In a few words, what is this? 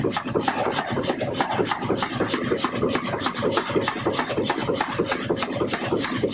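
power hammer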